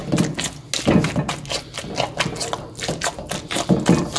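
Wire potato masher pressing down through cooked potatoes and peas in a stainless steel bowl, in quick irregular taps and knocks against the bowl.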